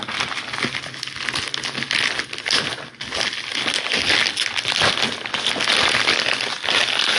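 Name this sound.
packaging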